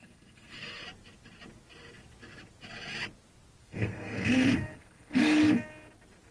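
Radio-control servo motors in a model sailboat's hull whirring in short bursts. The two loudest come about four and a half and five and a half seconds in, each about half a second long with a steady pitch.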